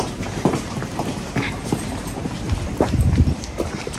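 Footsteps of a few people walking on brick paving, hard soles tapping irregularly about twice a second.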